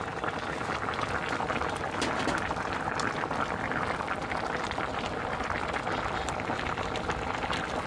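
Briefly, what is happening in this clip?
Spicy red broth with whole abalone boiling hard in a shallow pan.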